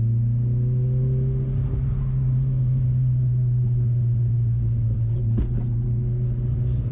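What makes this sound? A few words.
car engine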